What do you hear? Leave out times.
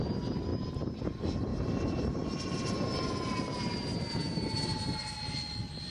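Twin electric ducted fans of a Freewing Messerschmitt Me-262 RC model jet in flight: a steady high whine over a rushing noise.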